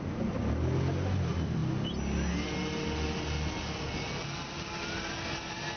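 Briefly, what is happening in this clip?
Shuttle electric RC helicopter spooling up on the ground.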